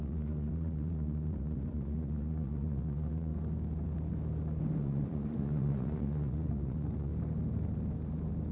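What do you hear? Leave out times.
Steady drone of the Aviat Husky's piston engine and propeller, heard from on board in flight, with airflow noise.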